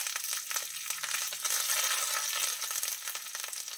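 Fresh curry leaves and dried red chillies sizzling in hot oil, spattering and crackling over a steady hiss as the tempering fries. The sizzle eases a little near the end.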